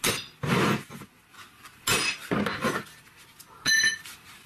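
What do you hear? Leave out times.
Electric drill boring into steel plate.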